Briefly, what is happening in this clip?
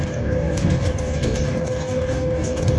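Inside a moving double-decker bus: a steady mid-pitched whine, the uploader's 'weird fan noise', holds over the low rumble of the running bus.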